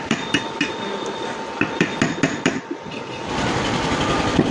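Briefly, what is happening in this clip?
Metal parts of a ceiling fan motor being handled.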